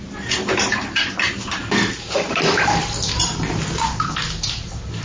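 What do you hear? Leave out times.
Water splashing and sloshing in a small paddling pool as rats swim and scramble among floating plastic balls, in irregular splashes with a few louder ones.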